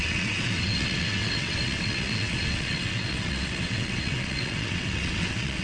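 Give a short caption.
Steady low rumble with an even hiss over it, unchanging throughout, with no distinct knocks, calls or other separate sounds.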